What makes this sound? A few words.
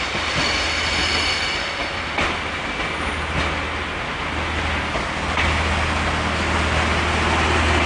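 passenger train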